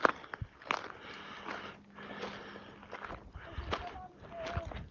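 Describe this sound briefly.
Footsteps crunching on a dry dirt and gravel trail as several hikers walk, a quick irregular run of steps.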